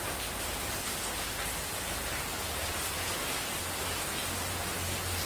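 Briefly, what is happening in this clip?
Heavy rain falling as a steady, even hiss, with runoff pouring off the roof edge and splashing onto the tiled floor and potted plants.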